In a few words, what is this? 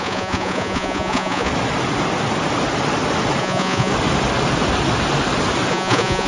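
creek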